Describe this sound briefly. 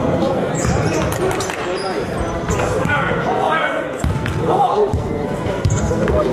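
A basketball bouncing again and again on a hardwood gym floor, mixed with players' indistinct voices, in the echo of a large gymnasium.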